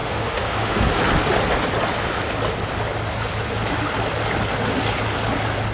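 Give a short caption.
Wind on the microphone over the wash of the sea, with a steady low drone underneath.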